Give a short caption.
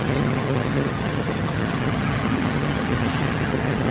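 Liebherr R 964B hydraulic excavator's diesel engine running steadily under load while loading a dump truck.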